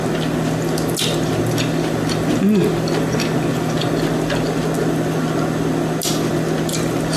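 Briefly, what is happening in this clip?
Close-miked eating sounds: a bite into corn on the cob, chewing, and wet squishes as the cob is dipped in thick sauce, heard as scattered sharp clicks and smacks.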